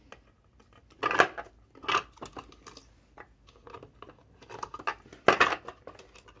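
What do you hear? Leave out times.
Small sewing notions clicking and clattering against a hard plastic sewing case as they are handled and lifted from its compartments: irregular light ticks with a few louder knocks.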